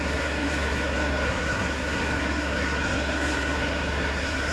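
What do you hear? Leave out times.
The DEMAG BL 323 dragline's 12-cylinder Deutz diesel engine running.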